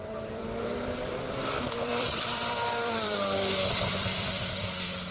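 Hill-climb race car accelerating hard past the camera. Its engine note climbs as it approaches, then drops as it goes by and pulls away. Two sharp cracks come about one and a half seconds in.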